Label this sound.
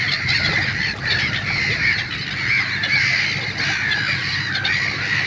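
gull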